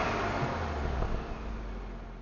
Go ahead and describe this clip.
Sound effects > Vehicles
2019 Porsche Cayenne Revving
Recorded from the exhaust from the car, mixed with the recording from the engine.
vehicle, motor, porche, rev, revving, 2019, engine, car, porsche, automobile, Cayenne